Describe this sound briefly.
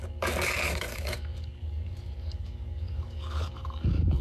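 Thick freezer frost being scraped and crunched with fingernails, in three bouts of crisp crunchy scraping with two short low thumps between them. A steady low hum runs underneath.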